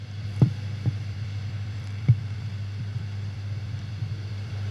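Steady low electrical hum from the hall's microphone and PA system, with three short soft thumps in the first two and a half seconds.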